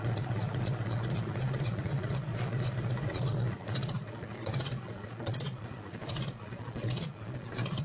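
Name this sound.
engine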